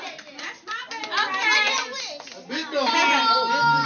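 Several children and adults talking and calling out over one another, with a few sharp hand claps in the first second.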